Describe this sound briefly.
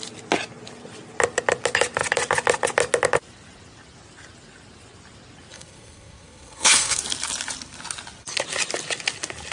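Close-up slime handling: sharp snips and snaps as scissors cut into a slime-filled stress ball, and bursts of rapid crackling and popping as foamy slime is squeezed and stirred.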